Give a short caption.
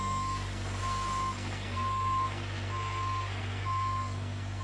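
Bobcat E32 mini excavator tracking.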